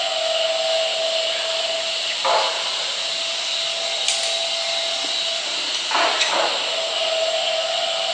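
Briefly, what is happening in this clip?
Steady high-pitched drone of insects in a summer forest.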